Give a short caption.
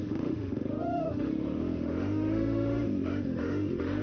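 Dirt bike engine running close up, its pitch rising and falling again and again as the throttle is worked, with scattered knocks and clatter from the bike over rough ground.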